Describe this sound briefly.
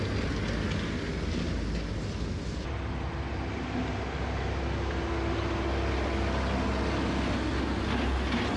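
A Kubota tractor's engine runs steadily under load, pulling a Claas Variant 465 RC round baler that is picking up and rolling hay, with the baler's machinery clattering along with the low engine hum.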